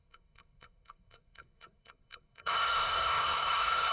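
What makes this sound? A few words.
clock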